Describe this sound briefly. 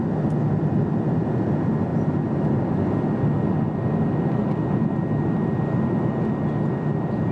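Steady cabin noise of a Boeing 777-200 in cruise, heard inside the cabin: the dense rush of airflow and the drone of its jet engines, with a faint high whine whose pitch jumps abruptly a few times.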